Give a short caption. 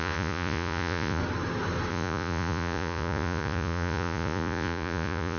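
Iron-ore freight train passing: the steady low drone of GE AC44i diesel-electric locomotives over the running noise of ore gondola wagons rolling on the rails.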